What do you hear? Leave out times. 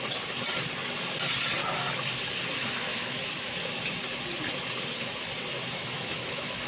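Potato fries sizzling in hot cooking oil with a steady hiss.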